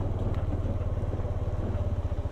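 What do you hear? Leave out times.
Bajaj Dominar 400's single-cylinder engine running steadily at low revs as the motorcycle picks its way down a rough, rocky track.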